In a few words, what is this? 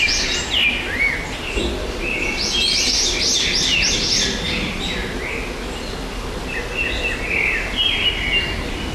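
songbird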